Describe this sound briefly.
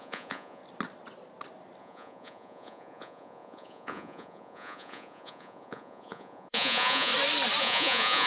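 Water from an overhead fountain curtain falling steadily onto stone paving, a loud, even hiss.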